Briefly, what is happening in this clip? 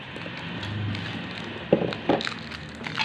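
Handling of a plastic-wrapped glass food storage container with a snap-lock lid.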